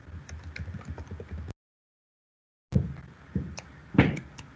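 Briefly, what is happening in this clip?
Computer keyboard typing.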